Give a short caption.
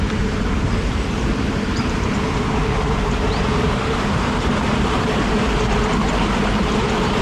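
Steady wind and movement noise on a moving action camera's microphone: a constant rushing with a low rumble and a faint steady hum.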